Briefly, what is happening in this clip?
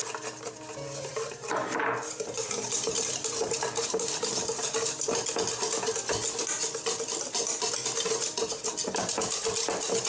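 Wire balloon whisk beating a flour, egg and milk batter in a stainless steel bowl: fast, steady clicking of the wires against the metal.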